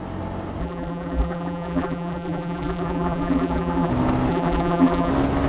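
Yamaha XSR155's single-cylinder engine pulling steadily under acceleration, its note rising slowly and getting louder, over low wind rumble on the helmet-mounted camera mic.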